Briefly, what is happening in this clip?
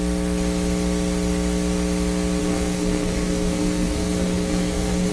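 Steady electrical hum on the audio feed: a constant buzz of several fixed tones over a faint hiss, unchanging throughout.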